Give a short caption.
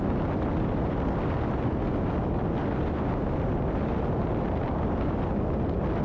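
Steady wind rumble on the microphone over road and engine noise from a vehicle driving at a constant pace.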